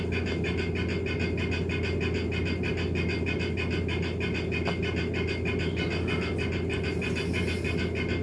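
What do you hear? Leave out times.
A steady low hum with a fine, rapid flutter, unchanging throughout.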